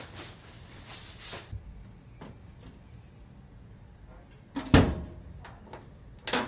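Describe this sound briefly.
Clothes rustling as they are handled and loaded into a top-loading washer.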